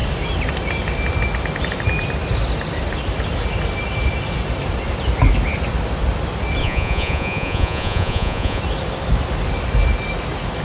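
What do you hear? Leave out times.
Outdoor field ambience: birds calling in short, repeated high notes over a steady low rumble.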